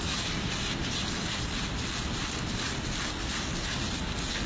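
Low room hum with faint rustling and soft ticks from hair-colour work: aluminium foils and a tint brush being handled.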